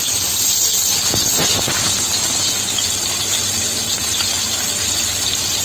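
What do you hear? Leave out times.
Mullet fish shallow-frying in hot peanut oil: a steady sizzle, loudest just as the last fish goes into the pan and easing off gradually.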